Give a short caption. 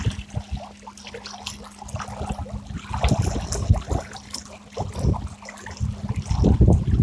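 Bison 12-volt electric trolling motor running at full speed, a steady low buzz, with water splashing and trickling past the stern.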